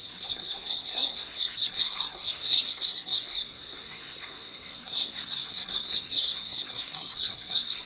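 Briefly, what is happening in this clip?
A flock of caged white-eyes (pleci) chirping together in full voice.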